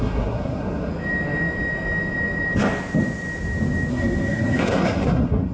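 Stockholm Metro C6 train's door-closing sequence: a steady high warning tone sounds for about three and a half seconds while the doors shut with a click, a thud and a hiss of air that stops just before the end.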